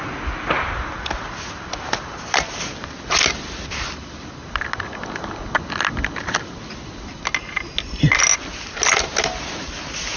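Sharp metallic clicks and clacks of a scoped bolt-action rifle being reloaded by hand, with a cartridge drawn from a plastic ammo box and chambered. The clicks come singly and in small clusters, the busiest cluster near the end, as the last echo of a rifle shot dies away at the start.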